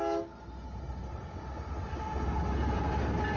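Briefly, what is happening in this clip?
Freight train led by GE ES44AC diesel locomotives sounding its multi-chime air horn in two blasts.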